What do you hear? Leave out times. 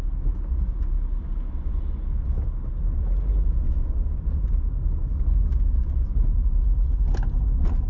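A car travelling along the road: a steady low rumble of engine and tyre noise.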